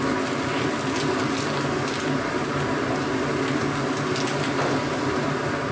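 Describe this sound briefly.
Steady rush of a high gas burner flame searing pork trotters held in a wire grill basket.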